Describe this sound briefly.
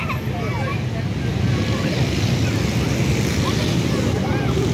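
Outdoor playground ambience: a steady low rumble with faint voices of children and adults in the background.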